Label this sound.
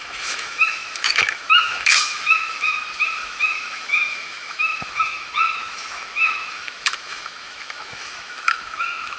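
gunshot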